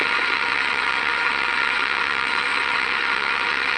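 Wheel loader's diesel engine idling steadily, with a steady high whine over it.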